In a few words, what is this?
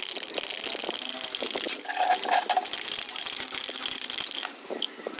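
spray can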